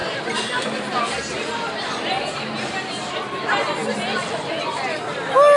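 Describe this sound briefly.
Restaurant diners talking all at once in a steady babble of chatter.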